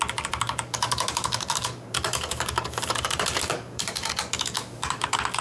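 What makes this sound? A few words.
mechanical keyboard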